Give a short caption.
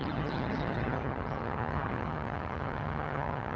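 Outdoor ambience: a steady low rumble and hiss.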